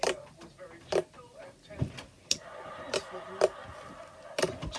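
Pink slime being squeezed and pressed by hand against a tabletop, giving a string of sharp, irregular clicks and pops, roughly one or two a second.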